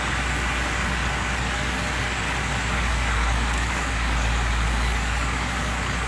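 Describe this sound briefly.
Terex backhoe loader's diesel engine running steadily under load while its backhoe digs soil.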